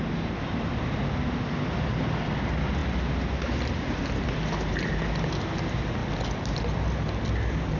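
Steady outdoor city background noise with a low hum of traffic, and a few light clicks in the second half.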